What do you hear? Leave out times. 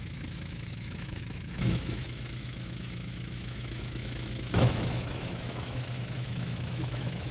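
Engine of a motorized bangka outrigger boat running steadily while under way, a low even hum.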